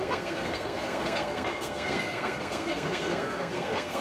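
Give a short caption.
Myanmar Railways passenger train running, heard from aboard.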